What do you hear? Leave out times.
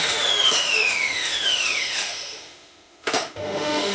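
Electric stand mixer running at high speed, beating eggs, sugar and oil in a plastic bowl.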